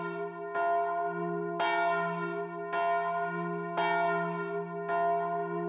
Rue du Ctr de l'Église, Lederzeele, France - Lederzeele - carillon automatisé et volée
Lederzeele - carillon automatisé et volée
12h
France métropolitaine, France, 30 June 2020